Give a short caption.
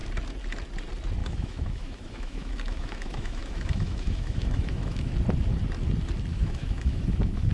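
Bicycle riding with wind rumbling on the microphone in uneven gusts. Scattered clicks and rattles from the bike run through it.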